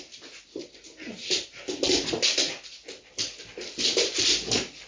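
A red fox and a white fox play-fighting, giving a rapid string of short whining, squealing calls. The calls are sparse at first and come thick and louder from about two seconds in.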